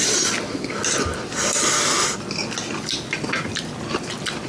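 Close-up eating sounds: two breathy, hissing draws of air, each about half a second long, one near the start and one about two seconds in. They are followed by a run of small sharp clicks from chewing and utensils.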